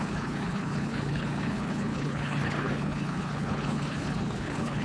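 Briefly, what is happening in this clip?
Ride-on lawn mower's small engine running steadily as the mower is driven, an even hum at constant level.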